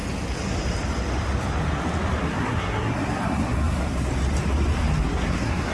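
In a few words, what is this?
traffic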